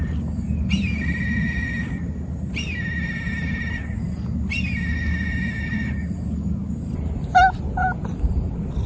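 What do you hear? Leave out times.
A black cat purring steadily while it is stroked, a low continuous rumble.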